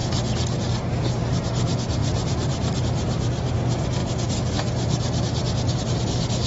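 A gray pastel stick rubbing back and forth on paper as an area is shaded in, a faint, steady scratchy rubbing.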